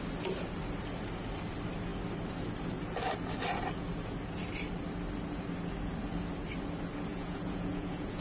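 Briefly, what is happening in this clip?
Crickets chirping steadily, a continuous high pulsing trill. A few faint taps and knocks come and go as the wooden lure blank is handled.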